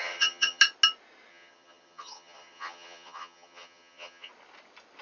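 A metal fork clinks sharply against a glass pickle jar about four times in quick succession within the first second. Then a dill pickle is bitten and chewed, with faint irregular crunches.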